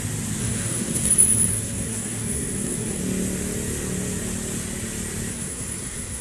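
Road traffic: motor vehicles, motorcycles and cars, running past in a steady low rumble. A short, high-pitched chirp comes about a second in.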